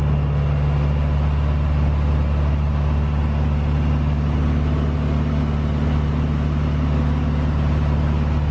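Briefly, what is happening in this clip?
Aeronca 11BC Chief light airplane's engine and propeller droning steadily in cruise, heard from inside the cabin.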